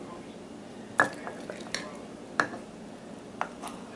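A kitchen utensil scooping thick sourdough starter out of a glass jar, with about five scattered, sharp clinks of the utensil against the glass.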